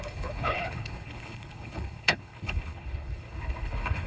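Gill net being hauled by hand into a wooden outrigger boat, with one sharp knock about two seconds in over a low steady rumble.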